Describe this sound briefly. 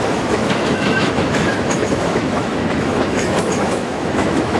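Freight train of autorack cars rolling past close by: a steady rumble with the clickety-clack of wheels over the rail joints. A few brief, faint wheel squeals.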